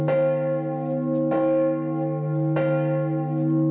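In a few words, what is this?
church bell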